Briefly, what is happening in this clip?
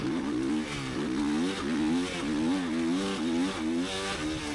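GasGas 450 motocross bike's single-cylinder four-stroke race engine under hard riding, revving up and falling off over and over as the throttle is worked.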